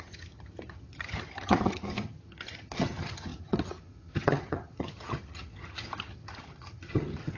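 Plastic food bag of pickled white radish in sticky glutinous-rice-flour paste handled and squeezed by hand, giving irregular crinkles and crackles of the plastic.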